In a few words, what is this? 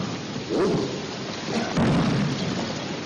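breakfall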